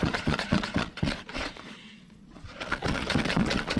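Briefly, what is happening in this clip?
Wire whisk beating cream cheese frosting in a white mixing bowl.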